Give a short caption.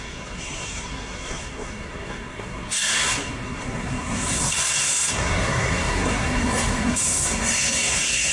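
Slow-moving ICF passenger coach rolling through a station yard.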